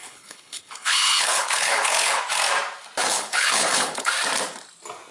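Handheld power drill driving a fastener into the top of a timber wall stud, in two long runs with a short pause between them, the motor's whine rising as each run starts.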